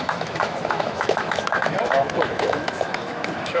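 A rapid, irregular run of sharp clicks, several a second and thickest through the middle, over low background voices.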